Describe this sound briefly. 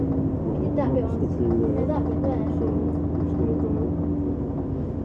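Engine drone and road noise inside a moving double-decker bus, with passengers' voices talking indistinctly throughout, the whole soundtrack pitched down.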